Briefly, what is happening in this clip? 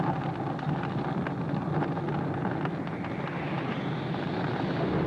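A wooden house burning: the steady roar of the fire.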